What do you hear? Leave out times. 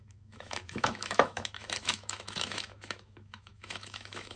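Clear plastic packaging bag crinkling and rustling as it is handled and opened, in irregular bursts with short pauses.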